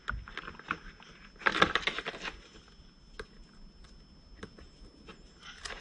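Hands handling a plastic console trim piece and its wiring: scattered light clicks and rustles, with a short scratchy burst about one and a half seconds in.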